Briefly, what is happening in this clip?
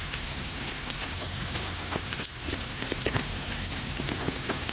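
Steady rain falling, with many separate drops heard as short ticks over an even hiss.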